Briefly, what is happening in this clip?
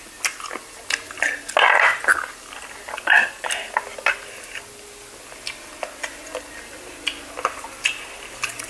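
Close chewing and biting of boiled golden apple snail meat.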